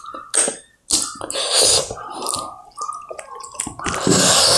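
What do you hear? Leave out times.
Close-miked eating by hand: rice and pickle gravy squelched and mixed with the fingers on a metal plate.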